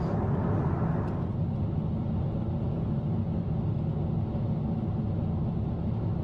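Steady in-flight cabin noise of a Boeing 747-8i: a low rumble of engines and rushing air heard from a window seat. The upper hiss drops away about one and a half seconds in, leaving a duller low roar.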